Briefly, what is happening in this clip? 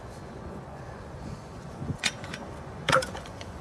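Hi-lift farm jack with a homemade splitter wedge forcing apart a wet red oak log: scattered sharp clacks from the jack's ratchet and cracks of the wood giving way as split pieces drop off.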